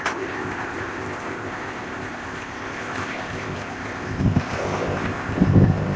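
A boat engine running steadily with a low hum. From about halfway through, wind buffets the microphone in gusts.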